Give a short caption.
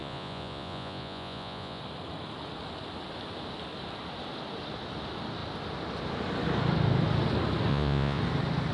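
Steady rush of a fast-flowing, muddy river, with wind on the microphone.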